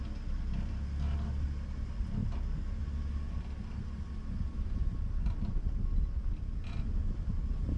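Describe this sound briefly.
Tow vehicle's engine running low and steady as it slowly moves the kayak trailer, with a few faint clicks over the rumble.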